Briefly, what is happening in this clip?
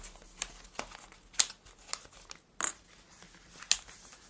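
Hands handling a handmade paper journal: paper rustling and crinkling, with scattered sharp clicks as the sewing clips are taken off.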